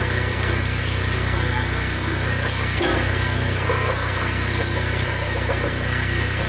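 Electric fan running with a steady low hum, and a single knock about two and a half seconds in.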